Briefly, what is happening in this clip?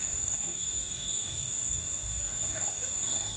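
Night insect chorus, a steady high-pitched trill held on two pitches without a break.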